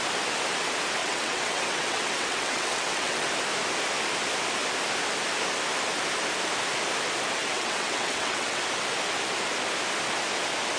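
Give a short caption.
Flowing creek water rushing steadily: an even, unbroken hiss.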